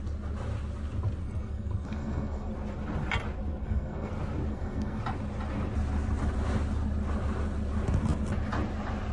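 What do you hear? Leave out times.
Sailboat's inboard engine running steadily while motoring, a low drone.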